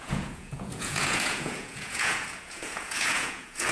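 Clear plastic stretch wrap rustling and crinkling as taped cardboard boxes are unwrapped and shifted on a floor mat, in about five short noisy bursts, with a low thud about a third of a second in.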